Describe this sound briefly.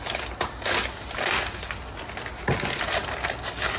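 Irregular scraping and crunching of soil and stones as a fence-post hole is worked by hand and spade.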